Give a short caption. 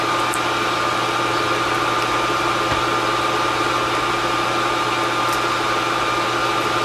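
Steady machine hum with several even tones running under it, with a few faint clicks of a budgerigar pecking at seed.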